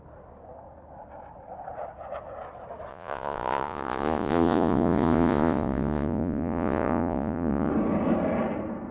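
Saab JAS 39 Gripen fighter's single Volvo RM12 jet engine in afterburner, building from a distant rumble to loud jet noise with sharp crackling about four seconds in, then easing off near the end.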